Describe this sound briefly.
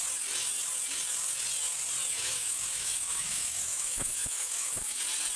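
Electric angle grinder with a sanding disc running at full speed against wood, a steady high whirring hiss.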